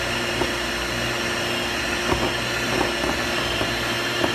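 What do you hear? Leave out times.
Handheld electric milk frother whisking instant coffee, sugar and hot water in a glass bowl.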